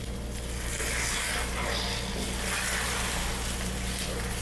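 Eggs and sliced sausage frying faintly in a pan while a wooden spatula stirs and scrapes through them, the sizzle swelling slightly with each stir.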